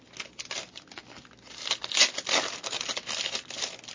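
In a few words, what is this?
trading cards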